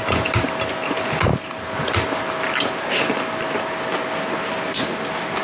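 Close-miked eating sounds as two people eat rice and fried milkfish by hand: scattered sharp mouth clicks, smacks and fingers on plates. A louder knock comes about a second in and a sharp click about four and a half seconds in, over a faint steady hum.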